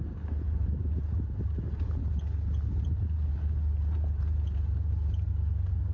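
Steady low rumble of a moving vehicle's engine and road noise, heard from on board.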